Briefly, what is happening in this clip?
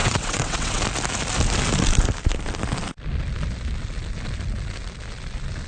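Hail pelting on the fabric of an emergency bivvy shelter, a dense crackling patter.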